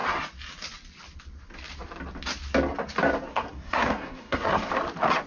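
C4 Corvette halo interior trim panels clattering and knocking as they are picked up and turned over by hand, with a denser run of sharp knocks in the second half.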